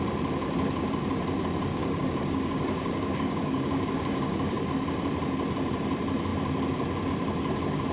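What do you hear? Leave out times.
The Cummins ISL9 diesel engine of a NABI 40-SFW transit bus idling steadily, heard from inside the bus.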